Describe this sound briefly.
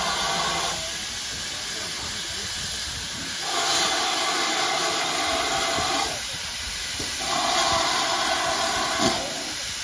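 GWR Saint-class 4-6-0 No. 2999 'Lady of Legend' easing slowly forward with its cylinder drain cocks open.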